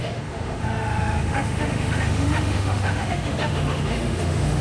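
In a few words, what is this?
road traffic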